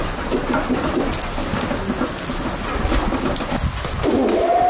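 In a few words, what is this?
pigeon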